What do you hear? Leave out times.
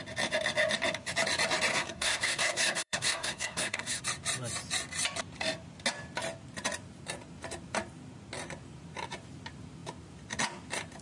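Hand file rasping back and forth on the cut edges of a lock slot in an aluminium sliding-window section, deburring and smoothing it so the lock will sit. Quick repeated strokes.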